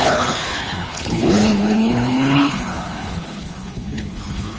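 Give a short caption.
Motocross dirt bike engine revving hard under acceleration.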